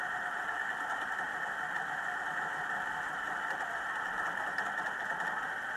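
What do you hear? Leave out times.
Dirt modified race car's V8 engine running hard at racing speed, heard loud and steady from an onboard camera in the car.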